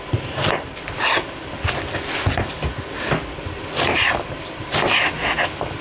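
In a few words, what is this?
knife chopping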